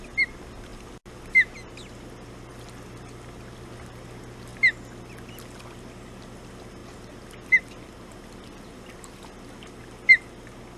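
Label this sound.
osprey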